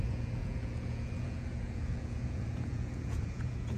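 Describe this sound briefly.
Steady low rumble of an engine running at a constant pitch.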